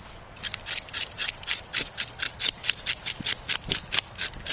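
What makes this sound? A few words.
fish scaling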